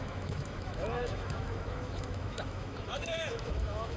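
Field ambience at a football match: faint shouts from players on the pitch, one call about a second in and a louder one just after three seconds, with a single sharp knock of a ball being struck about half a second in.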